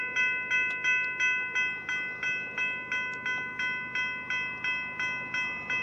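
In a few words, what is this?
crossing bell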